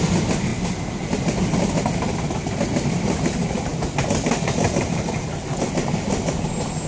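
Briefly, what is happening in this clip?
Dry grass and leaves rustling and crackling right against the microphone, with handling rumble, as the phone is pushed through the vegetation around a ground nest. The crackles come irregularly throughout.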